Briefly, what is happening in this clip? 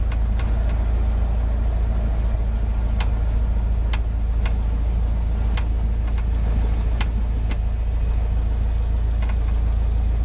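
Light single-engine aircraft's piston engine and propeller running steadily, a loud low drone heard inside the cockpit, with a scattering of sharp clicks on top.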